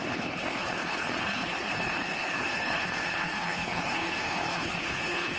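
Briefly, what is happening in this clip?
Large electric radio-controlled model helicopter, a Bell 214 scale model with a 1.8 m rotor, hovering low: a steady high-pitched whine from its electric drive over the even rush of the rotor blades.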